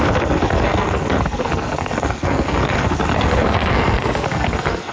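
Wind buffeting the microphone from a moving LHB-coach passenger train, with the train's running noise underneath. The gusting eases off about five seconds in.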